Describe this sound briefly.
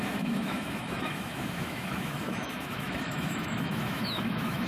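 Passenger coaches of a departing steam train rolling past, with a steady low rumble and regular clicking of wheels over rail joints.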